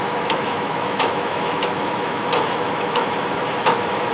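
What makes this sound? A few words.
pendulum clock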